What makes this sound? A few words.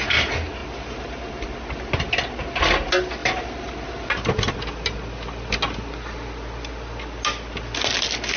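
bread bag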